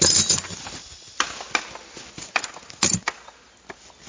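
Clatter and knocks from handling parts and tools: one loud clatter just after the start, then scattered sharp clicks and knocks, a double knock about three seconds in.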